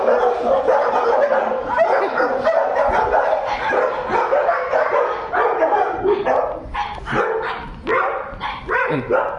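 Dog barking and yipping almost without pause, with a brief lull about seven and a half seconds in.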